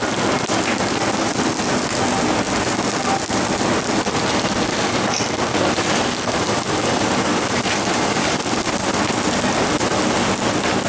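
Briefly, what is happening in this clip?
Food sizzling over gas flames: a steady crackling hiss with scattered light clicks and taps.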